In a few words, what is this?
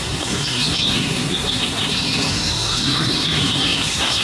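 bird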